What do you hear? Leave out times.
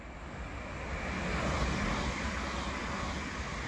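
A Great Northern Class 387 electric multiple unit passing through at speed: wheels on rail and the rush of air. The noise builds as it approaches, holds loud while the coaches go by, and fades as it runs away.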